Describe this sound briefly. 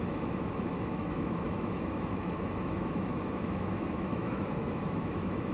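Steady low rumble of noise inside a car's cabin.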